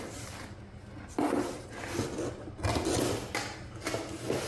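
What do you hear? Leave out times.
A cardboard box being handled and opened on a tabletop: the box slid out of its cardboard sleeve, set down and its tuck-in lid pulled open, giving sharp knocks and rustling scrapes of cardboard.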